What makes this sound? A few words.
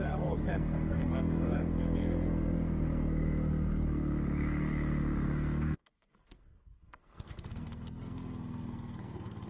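lawn mower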